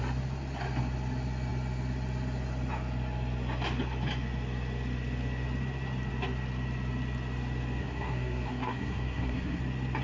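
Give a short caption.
Komatsu PC75UU mini excavator's diesel engine running steadily while it works.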